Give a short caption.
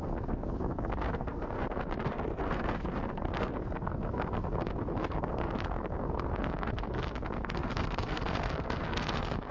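Wind buffeting the microphone on the open deck of a cruise ship under way: a steady, heavy rush with most of its weight low down.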